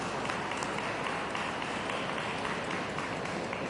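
Audience applauding: a steady, dense patter of many hands clapping.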